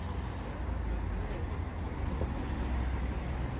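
Steady road traffic noise from cars on a busy town street, with a constant low rumble.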